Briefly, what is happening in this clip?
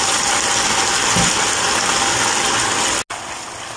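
Frozen shredded cabbage sizzling as it lands in a hot pan of frying chicken gizzards, onion and carrot.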